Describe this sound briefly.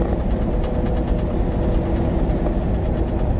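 Steady engine and road noise inside a semi-truck's cab while driving, unchanging throughout, with a few constant humming tones over a low rumble.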